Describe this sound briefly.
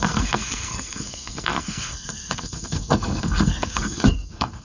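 Irregular clicks, knocks and scrapes of a plastic trim tool prying at a Cadillac STS's top dashboard panel and its clip tabs.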